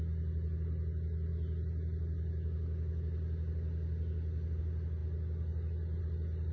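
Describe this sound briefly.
Dump truck's diesel engine running with a steady low drone while its hydraulic hoist raises the loaded tipper bed.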